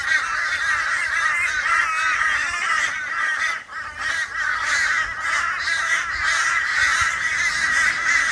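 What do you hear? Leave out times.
A flock of crows cawing all at once, their calls overlapping into a continuous chorus with no break.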